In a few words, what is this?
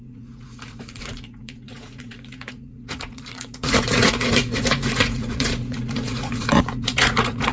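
tap water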